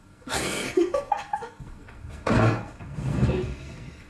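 A person's short laugh, then one loud knock about halfway through.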